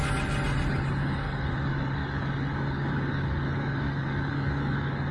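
Bajaj Pulsar 150's single-cylinder engine running steadily high in its rev range, near 9,000 rpm, as the motorcycle holds about 125–130 km/h close to its top speed.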